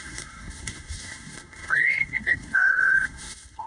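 A high whistle-like tone rises and holds briefly, a short blip follows, then a slightly lower steady tone for about half a second. Faint short beeps at a lower pitch repeat about twice a second near the end.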